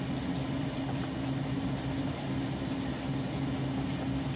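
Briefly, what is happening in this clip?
A steady low machine hum dominates.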